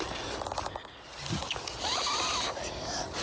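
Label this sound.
rustling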